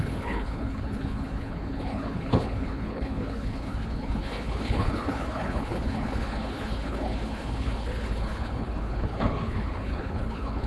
Binaural recording of Les Machines de l'île.
recorded with Soundman OKM + Sony D100
sound posted by Katarzyna Trzeciak
France métropolitaine, France, 22 August 2019